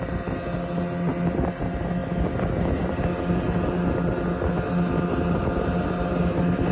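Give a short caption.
Motorboat engine running steadily at cruising speed, a constant hum over the rush of water in the wake, with wind buffeting the microphone.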